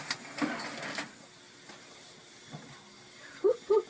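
A home oven is opened and a bread loaf pan is drawn out with a cloth: a short rustling scrape at first, then quiet. Near the end come three short, loud squeaks.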